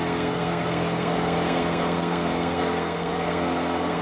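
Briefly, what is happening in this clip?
Fire-service pump engines running steadily.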